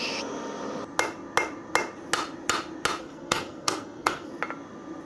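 Steel hammer striking a hot steel knife blade on an anvil: a quick, even run of light blows, about three a second, starting about a second in. These are small forging taps that square up and sharpen the edges of the blade's spine.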